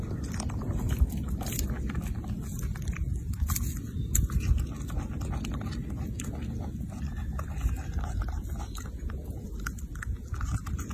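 Baby macaque biting and chewing a small red fruit: many small wet clicks and crunches, over a low steady rumble.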